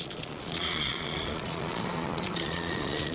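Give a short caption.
Coarse 60-grit sandpaper rubbed by hand over the edge of skylight glass, roughing it up for better adhesion.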